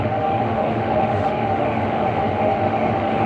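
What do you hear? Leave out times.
Tractor engine running steadily under load, a constant drone with a steady hum, heard from inside the cab.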